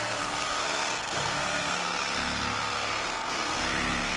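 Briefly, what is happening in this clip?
KastKing Speed Demon electric fillet knife running, its twin reciprocating blades sawing along a catfish's rib cage, which is hard going.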